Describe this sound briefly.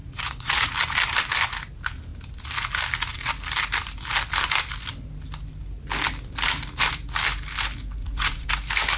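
The plastic layers of a 3x3 puzzle cube being turned rapidly by hand, a fast clatter of clicking, rasping turns.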